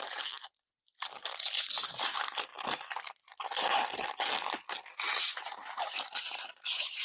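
Trading card pack wrapper crinkling and tearing as it is handled and ripped open, in crackly bursts with two brief pauses.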